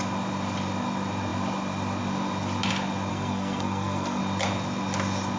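A steady low mechanical hum with a few short, light clicks and taps as frozen dumplings are picked off a tray and dropped one by one into a pot of yogurt.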